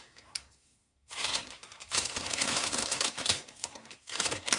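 Baking parchment paper crinkling and rustling as hands wrap and press it around a metal ring mould, with small clicks and taps. It stops briefly about a second in, then crackles almost without a break.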